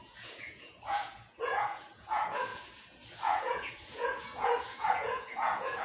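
A dog barking in a rapid run of short yapping barks, two or three a second, starting about a second in.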